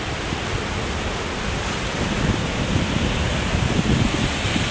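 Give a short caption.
Sea waves breaking against a rock and concrete breakwater, with water spilling off its concrete step: a continuous rush of surf that swells and eases, with wind rumbling on the microphone.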